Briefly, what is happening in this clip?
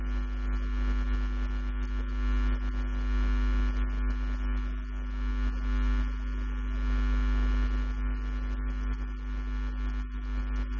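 Loud, steady electrical mains hum: a buzz of many fixed tones over a low rumble, with no change through the stretch.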